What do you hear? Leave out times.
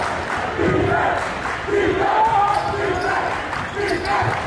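Basketball game sounds: a ball bouncing on a hardwood gym floor and sneakers squeaking, with crowd voices throughout.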